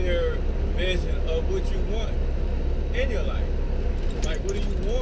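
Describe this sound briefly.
A man talking over the steady low drone of a semi-truck cab on the move, engine and road rumble constant underneath.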